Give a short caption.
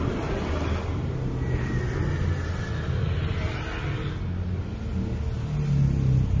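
City road traffic: a steady low engine rumble.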